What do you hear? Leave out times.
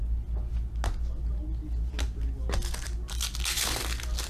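Foil trading-card pack wrappers crinkling and tearing open by hand, in two bursts.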